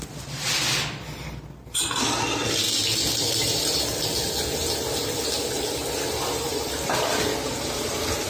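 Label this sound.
water tap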